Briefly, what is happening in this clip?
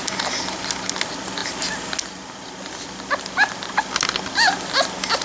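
Newborn pug puppies squeaking and whimpering while they nurse: many short, high squeaks that slide up and down, in two busy stretches with a quieter lull between them.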